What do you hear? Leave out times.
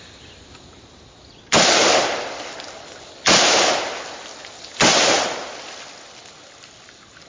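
Colt LE6940 AR-15 carbine firing .223 rounds semi-automatically: ten single shots at an uneven pace, each trailed by a ringing echo.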